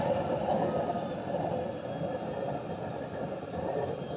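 Waste-oil stove burner running on high with a blue flame: a steady rushing noise that eases a little over the first two seconds and cuts off suddenly just before the end. The flame is turned up to burn off hardened carbon inside the burner.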